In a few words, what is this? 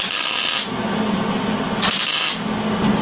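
MIG welder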